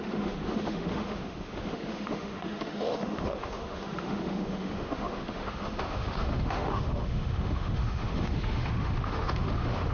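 Mountain bike riding a rough trail: wind rushing over the microphone and tyres rumbling, with frequent knocks and clatter from the ground and bike, growing louder from about halfway.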